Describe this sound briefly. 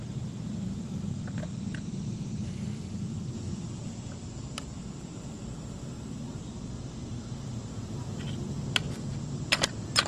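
Sharp metal-on-metal taps of a thin metal tool driving the metal retainer out of a power steering pump to free its reservoir.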